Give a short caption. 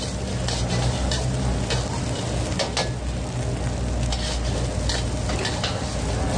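Fried rice sizzling in a hot wok while a metal spatula scrapes and clanks against it over and over as the rice is stir-fried, over a steady low hum.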